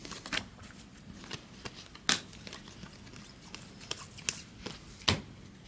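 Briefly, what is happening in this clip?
Baseball trading cards being flipped through and pulled from a stack by hand: faint, scattered snaps and clicks of card edges, about half a dozen.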